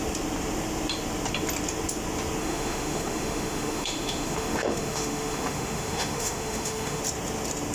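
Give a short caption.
Scattered metallic clinks and taps of hand tools on metal parts in a car's engine bay during spark plug work.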